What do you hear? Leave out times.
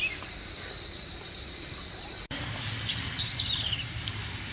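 Insects and birds.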